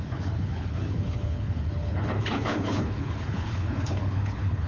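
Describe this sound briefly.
Lifted Ford F-150 pickup's engine running at low speed, a steady low rumble, as the truck is driven slowly down a trailer ramp.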